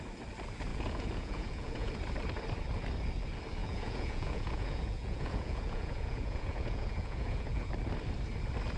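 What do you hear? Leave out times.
Mountain bike rolling down a dirt trail: wind rumbling on the rider's camera microphone over the rattle and knocks of the bike on rough ground.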